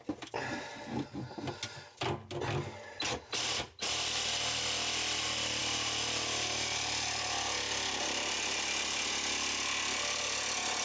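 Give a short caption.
Cordless reciprocating saw cutting through PVC drain pipe: a few handling knocks.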